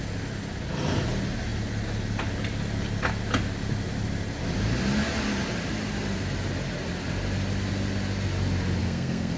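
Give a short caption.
Holden Commodore's 3.6-litre V6 petrol engine idling steadily.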